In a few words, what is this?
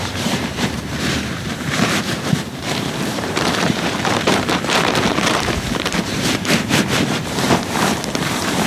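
tarp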